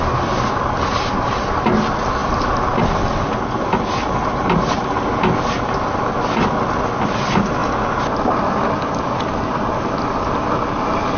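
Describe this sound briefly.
Scattered clinks and clatters of cooking utensils and dishes.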